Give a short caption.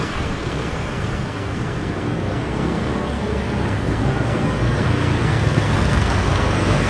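Small motor scooters running past in a narrow lane.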